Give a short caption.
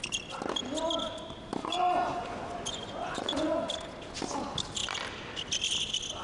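Long tennis rally on an indoor hard court.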